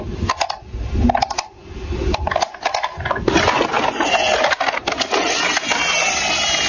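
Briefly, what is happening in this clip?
Plastic toy ambulances being handled, with clicks, knocks and rattles.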